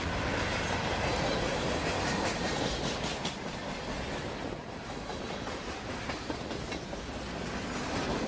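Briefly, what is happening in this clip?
CN mixed freight train of boxcars and tank cars rolling past close by: a continuous rolling noise of steel wheels on rail, with the rapid clickety-clack of wheels crossing rail joints.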